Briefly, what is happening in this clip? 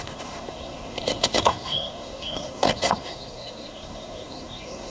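Knife cutting an onion on a wooden cutting board: irregular sharp taps of the blade striking the board, some much louder than others.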